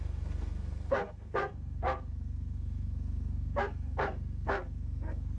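Dog barking repeatedly, three barks and then, after a short pause, five more, over the steady low hum of an old film soundtrack.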